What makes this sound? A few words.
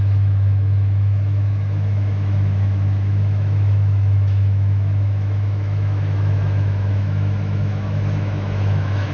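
concrete paver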